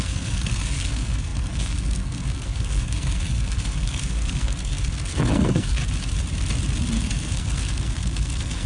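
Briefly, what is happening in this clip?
A car driving on a wet road, heard from inside the cabin: a steady low engine and tyre rumble.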